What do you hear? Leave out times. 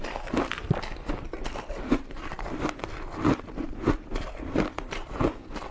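Close-miked biting and chewing of coloured crushed ice, a rapid steady run of crisp crunches.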